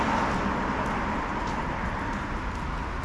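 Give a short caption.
Road traffic on a street.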